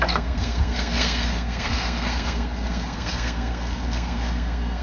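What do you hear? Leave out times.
Paper and tissue paper rustling and crinkling as a box is unpacked by hand, in a few brief soft rustles over a low steady hum.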